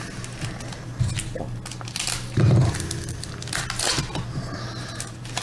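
Foil wrapper of a 1993-94 Fleer Ultra basketball card pack being torn open by hand, faint tearing and crinkling in a few short bursts, the loudest around two to two and a half seconds in and again around three and a half seconds in.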